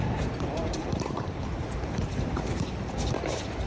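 Tennis rally on a hard court: two sharp racket-on-ball hits about two seconds apart, with lighter taps of footsteps and ball bounces between them.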